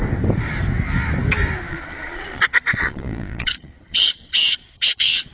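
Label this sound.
francolin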